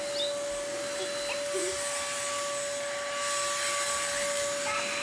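Red corded Dirt Devil handheld vacuum running steadily: a constant motor whine over the rush of air.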